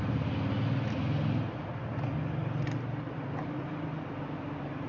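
Steady low droning hum of a running motor or engine, with faint light ticks about one and three seconds in.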